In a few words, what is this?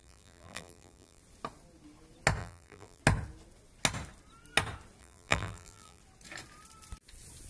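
knocks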